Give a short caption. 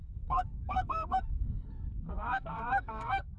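Specklebelly goose yodel calling.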